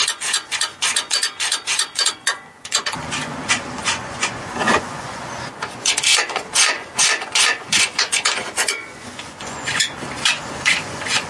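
Socket ratchet with a 14 mm socket clicking in quick runs as the strut's upper mounting nuts are backed off, with short pauses between runs and the clicks thinning out near the end.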